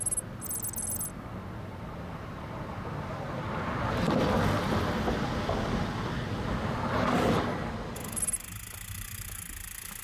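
Time-trial bike's tyres rolling fast on the wooden boards of an indoor velodrome: a steady rumble that swells twice, about four and seven seconds in, as the rider passes close.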